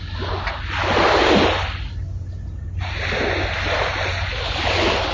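Small waves washing up on the shore as two rising and falling swells of hiss, the second longer, over a faint steady low hum.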